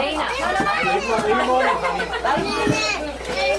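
Several young children's voices talking at once, overlapping chatter.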